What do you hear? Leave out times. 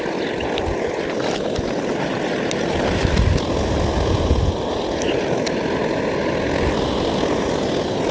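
Steady rush of water spilling over a small rocky cascade, with wind gusting on the microphone now and then.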